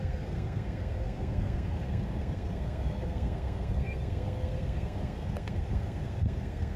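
Electric RC airplane's brushless motor and propeller humming faintly at a distance, under a steady low rumble. Near the end a higher motor whine rises and then holds as the throttle comes up.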